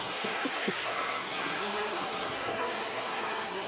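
Racing sidecar outfits' engines running hard through a corner, several machines at once, their pitch rising and falling gently as they pass.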